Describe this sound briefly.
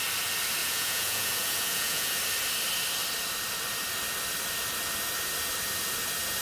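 Rocket engine of the Dawn Aerospace Aurora spaceplane running at full thrust, heard from the onboard camera through the takeoff roll and climb-out.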